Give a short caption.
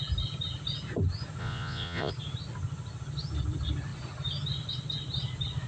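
Small birds chirping in quick, repeated bursts over a steady low hum. A few sharp knocks.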